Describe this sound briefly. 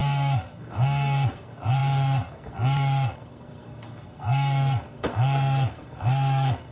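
Mobile phone buzzing with an incoming call.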